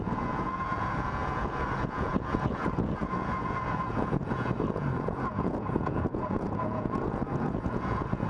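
Yamaha YXZ1000R side-by-side's three-cylinder engine running as it drives a rough dirt trail, heard from inside the cab. Frequent knocks and rattles come through as it goes over bumps, over a steady high whine.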